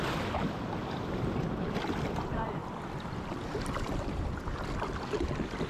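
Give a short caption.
Sea water washing and lapping against a kayak, with wind blowing across the microphone.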